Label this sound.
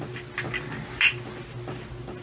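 clicks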